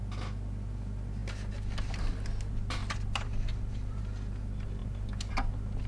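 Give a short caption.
Scattered clicks, taps and light rustles of small tools and items being handled.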